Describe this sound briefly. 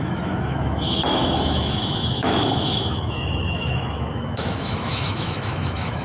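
A pen tapping the glass of an interactive smart board a few times.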